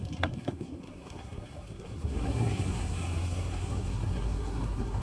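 A small fishing boat's outboard motor running on the water, growing markedly louder about two and a half seconds in as the boat speeds up.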